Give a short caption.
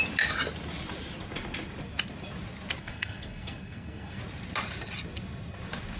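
Metal dessert fork clinking against a china plate.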